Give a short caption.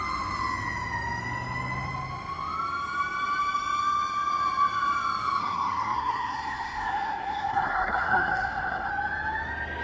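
Fire engine siren wailing as the truck drives past.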